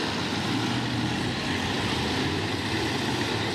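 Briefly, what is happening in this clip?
Several demolition derby trucks' engines running and revving together in a dense, steady drone.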